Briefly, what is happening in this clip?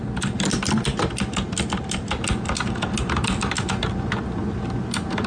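Fast typing on an RK Royal Kludge typewriter-style mechanical keyboard with round keycaps: a dense, uneven run of clicky keystrokes.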